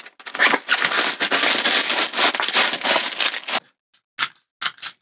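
Handling noise as a nylon tripod carry case is opened and plastic packaging rustles, with a few short rustles and clicks near the end.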